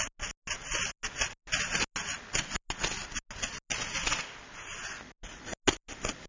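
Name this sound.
hand tool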